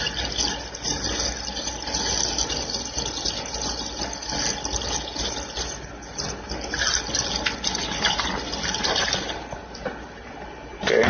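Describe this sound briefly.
Hawaiian Punch pouring in a steady stream from a gallon plastic jug into a drink cooler full of sliced oranges and strawberries, splashing into the liquid.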